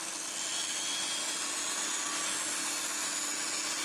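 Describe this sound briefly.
Bandsaw cutting a circle out of plywood: a steady motor hum under the hiss of the blade through the wood.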